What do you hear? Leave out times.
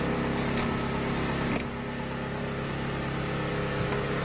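Kubota DC70 combine harvester's diesel engine running steadily.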